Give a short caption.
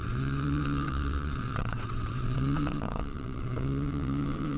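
Snowmobile engine running.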